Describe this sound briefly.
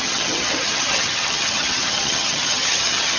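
Handheld hair dryer blowing a steady hiss of air while hair is dried straight with a round brush, swelling a little now and then as the dryer is moved.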